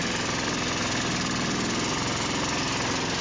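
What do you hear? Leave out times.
Engine of a Taiga karakat all-terrain vehicle running steadily under load as it pulls up a snowy slope, its carburettor freshly cleaned after a loss of power.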